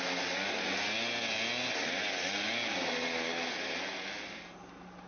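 A motor vehicle's engine running with a wavering pitch over a steady hiss, fading out about four and a half seconds in.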